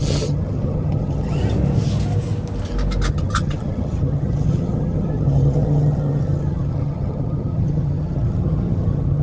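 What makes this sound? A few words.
truck engine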